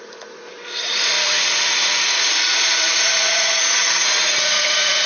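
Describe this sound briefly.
Drill press running, its twist bit boring into a hardwood workpiece with a steady whine that wavers slightly in pitch.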